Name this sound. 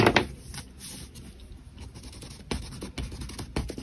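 crayon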